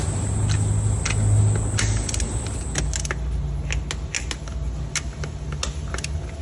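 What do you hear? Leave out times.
Torque wrench and socket on cylinder head bolts.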